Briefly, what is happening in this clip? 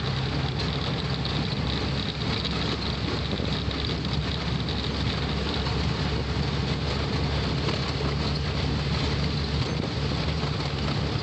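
Auto-rickshaw engine running steadily while under way, heard from inside the open cabin together with wind and road noise.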